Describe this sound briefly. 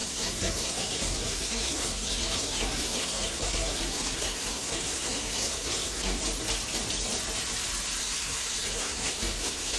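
Kitchen tap running steadily into the sink while raw beef is rinsed under it to wash out the blood.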